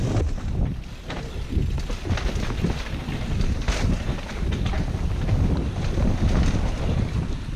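Wind buffeting the microphone of a camera riding down a mountain-bike trail, a loud low rumble with frequent knocks and rattles from the bike over rough ground.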